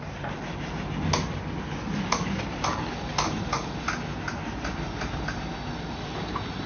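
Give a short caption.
Handheld whiteboard eraser wiping marker off a whiteboard.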